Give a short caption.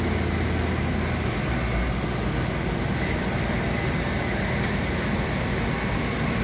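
Diesel engines of grab lorries running steadily to drive their hydraulic loader cranes while the grab buckets work, with a steady high whine over the engine hum, whose pitch shifts a few times.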